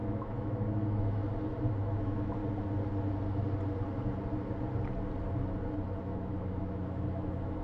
Latvia, Jurmala, in a pipe found in sea
some pipe in sea and I could not resist a desire to put microphones inside
Jūrmala, Latvia, 15 August 2012